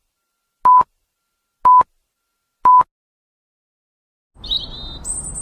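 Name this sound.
countdown beep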